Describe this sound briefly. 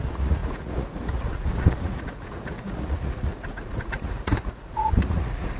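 Outdoor tennis doubles point: a low rumble of wind on the microphone.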